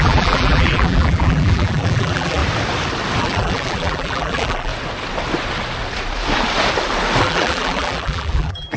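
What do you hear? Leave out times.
Wind buffeting the microphone over the rush of sea waves around a sailboat under sail, swelling and easing in gusts.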